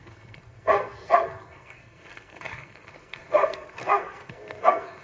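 A dog barking: five short barks, in two quick pairs and then one more.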